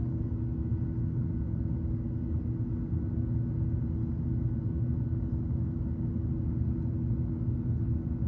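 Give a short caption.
Airliner cabin noise heard from a window seat during the climb: a steady, loud drone of engines and airflow with a low rumble and a couple of constant humming tones.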